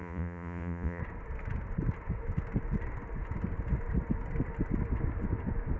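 Bicycle rolling along new, slightly bumpy asphalt: a steady low rumble with irregular small knocks and rattles from the bike, thickest from about two seconds in.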